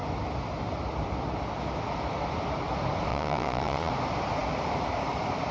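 Kawasaki-CRRC Sifang CT251 metro train running through a tunnel, heard inside the passenger car as a steady rumble and wheel-on-rail noise. It grows a little louder about three seconds in.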